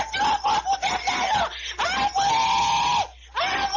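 A person screaming and wailing in distress: quick shouted cries, then a long held wail about two seconds in and another near the end.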